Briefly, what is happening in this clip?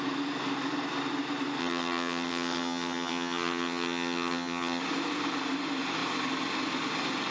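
The 13 hp diesel engine of a mini crawler air-blast sprayer running steadily under load, with the rush of its fan blasting spray mist.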